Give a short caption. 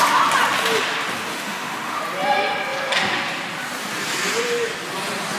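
Spectators' and players' voices calling out in an ice hockey arena, with a few sharp knocks from sticks and puck during play.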